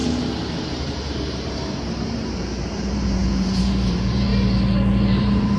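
Cummins ISL diesel engine of a 2006 New Flyer D40LF transit bus running, heard from inside the bus over road noise; its steady low note gets stronger about two and a half seconds in.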